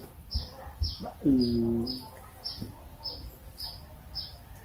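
A bird chirping over and over, about two short high notes a second, each dropping slightly in pitch. About one and a half seconds in comes a louder, low call that slides down and then holds for under a second.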